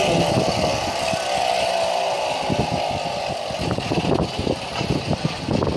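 Class 3 tethered racing car's 5 cc two-stroke engine whining high as it circles the pylon. Its pitch falls slowly as the car slows at the end of the run, and it fades by about two and a half seconds in. Scattered knocks and bumps follow.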